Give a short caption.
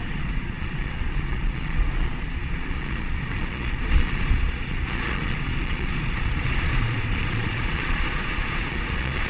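Steady wind and road noise from a camera mounted on the outside of a moving pickup truck, with a low rumble of the truck and its tyres on the wet road.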